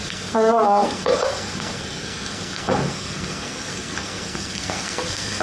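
Chopped onions and curry leaves sizzling in hot oil in a nonstick frying pan, a steady hiss with a couple of light knocks.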